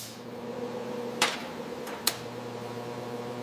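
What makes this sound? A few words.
welding arc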